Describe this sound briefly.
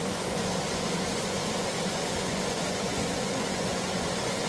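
Small waterfall spilling into a rock pool: a steady rush of falling water.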